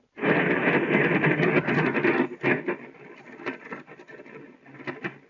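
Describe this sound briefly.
Sony boombox radio scanning the AM band: static with sharp crackles from weak distant stations.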